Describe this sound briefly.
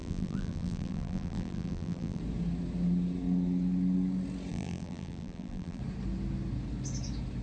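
Engine and road noise heard from inside a moving vehicle in slow traffic: a steady low rumble.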